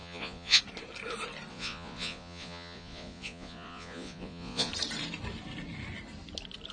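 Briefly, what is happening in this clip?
Metal spoon clinking and scraping against a stainless steel bowl in irregular clicks, mixed with close-up chewing of boci, a meatball dish in sauce.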